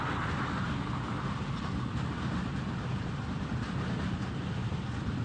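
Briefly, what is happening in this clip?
Freight train's loaded coal wagons rolling past on the rails.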